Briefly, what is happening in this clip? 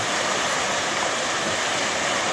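Shallow river flowing over a rocky riffle.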